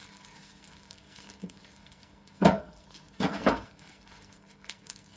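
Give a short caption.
Papery onion skin being torn and peeled off a halved onion by hand, crinkling, with scattered sharp knocks of a kitchen knife on a plastic cutting board.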